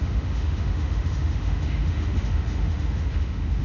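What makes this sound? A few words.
train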